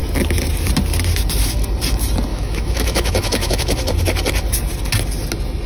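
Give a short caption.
A penny scratching the coating off a scratch-off lottery ticket in quick, uneven runs of short strokes, over the low steady rumble of a car.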